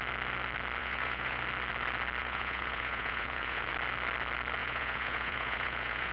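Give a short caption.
Steady drone of a single-engine light aircraft's engine and propeller heard from inside the cockpit, with a constant hiss over it and no change in power.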